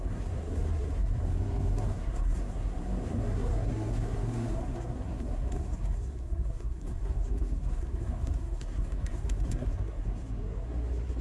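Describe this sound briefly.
Land Rover Discovery 200Tdi's turbodiesel engine and drivetrain heard from inside the cabin while driving off-road on a dirt track: a steady low rumble, with the engine note rising and falling as the revs change.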